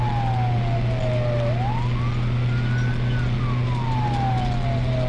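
Fire engine siren wailing, a single tone sliding slowly up and then down about every four seconds, heard from inside a moving fire truck's cab over a steady low engine drone.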